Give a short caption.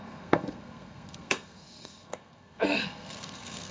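Crunchy unripe mango being bitten and chewed.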